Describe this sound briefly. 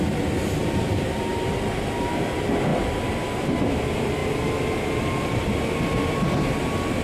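Ex-Hankyu electric train running, heard from inside the car: traction motors whine with a slowly rising pitch over the wheel rumble and clicks of rail joints.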